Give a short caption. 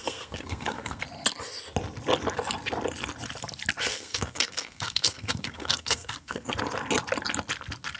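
Close-miked wet eating sounds from squid intestine soup: chewing with liquid in the mouth, making dense, irregular squelches and clicks with dripping broth.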